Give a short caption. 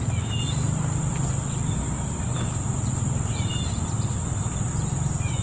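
A steady high-pitched insect drone runs throughout.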